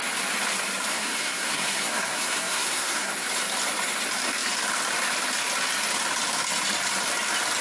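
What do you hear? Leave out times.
Model GWR tank engine's small electric motor running as it hauls wagons rolling along the track.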